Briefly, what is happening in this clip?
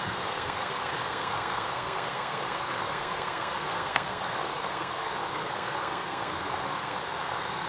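Steady outdoor background noise, a rushing hiss with no clear source.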